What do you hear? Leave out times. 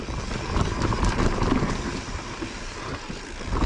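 Mountain bike riding fast down a steep dirt trail, recorded from a chest-mounted camera: continuous rolling and rumbling noise from the tyres and wind, with frequent clicks and knocks as the bike rattles over the rough ground.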